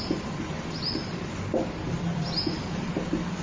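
Near-quiet room with faint, short high-pitched chirps, all alike, recurring every half second to a second, and a few soft ticks of a marker writing on paper.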